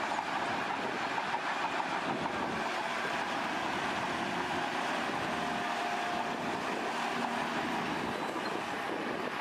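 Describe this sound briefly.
Shantui DH17 crawler bulldozer running under load, its diesel engine droning and steel tracks clanking steadily, with a wheel loader's engine running behind it. A brief squeal rises out of the noise late on.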